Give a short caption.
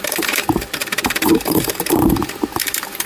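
Small brush scrubbing and scraping grime off the plastic and metal parts inside an Epson inkjet printer: a continuous dry scratching with many small clicks and taps.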